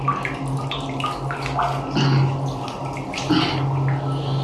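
Small metallic clicks and scrapes as a chrome sleeve is fitted onto a Jaquar diverter valve, over a steady low hum.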